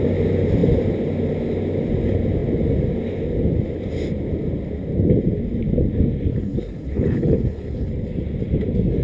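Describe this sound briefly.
Low, steady rumble of a bicycle rolling over brick paving, with irregular small jolts from the pavers and wind buffeting the microphone.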